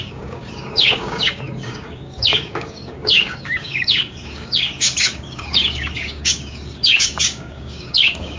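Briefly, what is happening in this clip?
Newly hatched cockatiel chick peeping from the nest.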